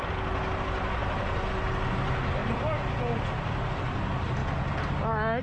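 Semi truck's diesel engine idling close by: a loud, steady low rumble that holds throughout, with brief voice fragments over it.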